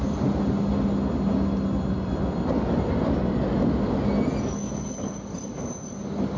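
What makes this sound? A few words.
diesel locomotive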